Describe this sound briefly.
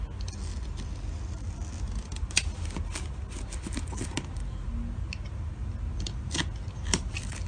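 Scissors blade slicing through the seal along the edges of a paper box, with scratchy cutting strokes and sharp clicks.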